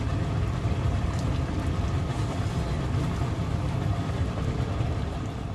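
Thick spicy chicken stew (dakbokkeumtang) simmering in a pan, bubbling and popping faintly over a steady low rumble. It fades out near the end.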